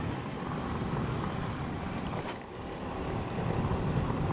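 Motorcycle riding along a dirt road, its engine running under a steady rush of wind noise on the microphone.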